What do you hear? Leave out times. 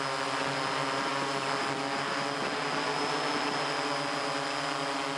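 MikroKopter hexacopter's six electric motors and propellers running steadily in flight, heard close up from the camera on its frame: a drone of several pitches with a thin high whine on top, the pitches wavering slightly as the craft holds its course.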